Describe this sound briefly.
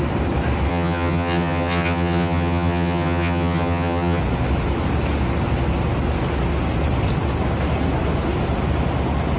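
Steady low rumble inside a Hong Kong MTR Tung Chung line train carriage standing at a station platform, even and unchanging throughout.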